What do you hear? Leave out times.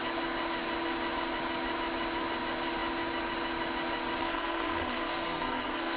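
Steady hum of a computer with several fixed tones.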